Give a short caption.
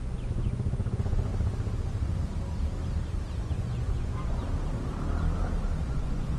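A bird calling in short repeated chirps.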